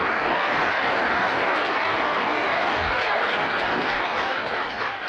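Crowd applauding steadily, dying down near the end.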